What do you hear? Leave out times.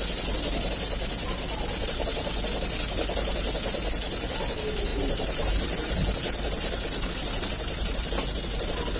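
Thick red felt-tip marker scratching on paper in rapid, even back-and-forth strokes while filling in a stripe of colour.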